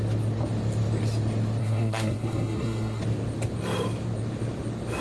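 Steady low hum, with a few short heavy breaths from a person exercising between burpees, and one sharp click a little under two seconds in.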